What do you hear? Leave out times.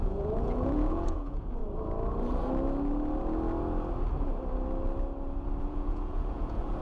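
Maserati GranTurismo's V8 heard from inside the cabin, accelerating hard with the pitch climbing and dropping back at several gear changes.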